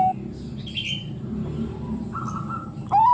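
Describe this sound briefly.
Bangkok-type zebra dove (perkutut) singing its bekur.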